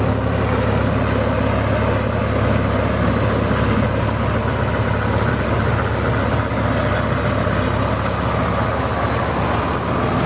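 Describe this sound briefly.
Swaraj 855 tractor's three-cylinder diesel engine running steadily under load, driving a rotavator through flooded paddy mud.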